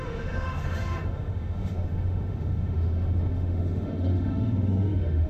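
A vehicle horn sounds steadily for about a second and a half at the start, over a constant low hum of engines and street traffic.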